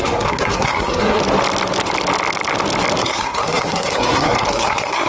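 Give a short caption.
Bicycle riding along a paved path: wind over the microphone with the rumble and rattle of the tyres and bike, a steady rough noise full of small clicks.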